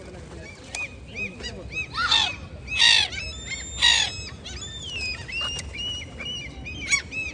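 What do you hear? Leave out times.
A flock of black-headed gulls calling: four loud harsh screeches among a run of short, repeated higher calls, over a low steady rumble.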